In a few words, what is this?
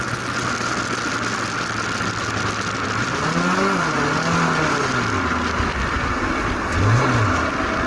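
race car engine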